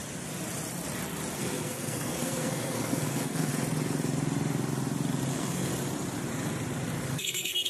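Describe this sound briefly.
Street traffic.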